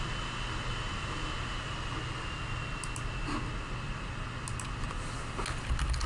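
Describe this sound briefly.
Typing on a computer keyboard.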